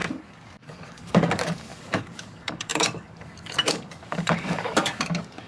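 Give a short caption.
Irregular metallic clanks and knocks of a wrench and tools worked against the radiator fan clutch nut in the engine bay, loosening the fan.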